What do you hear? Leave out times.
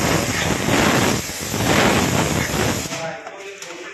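Compressed-air spray gun hissing as it blasts cleaning spray onto the exposed clutch-side crankcase and gears of a motorcycle engine.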